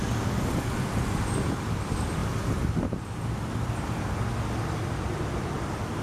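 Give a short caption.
Steady motor-vehicle and traffic noise, with low engine hum that drifts in pitch as vehicles run and pass.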